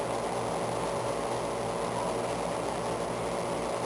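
Steady rush of air and low hum from the fans driving a man-made mist tornado exhibit, running without change.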